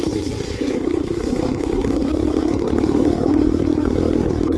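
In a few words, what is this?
motorcycle engine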